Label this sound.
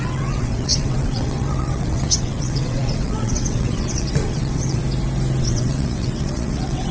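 rooster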